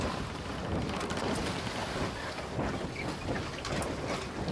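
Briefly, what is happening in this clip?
Steady rushing noise inside the cabin of a passenger boat under way at sea, with frequent short knocks and rattles through it.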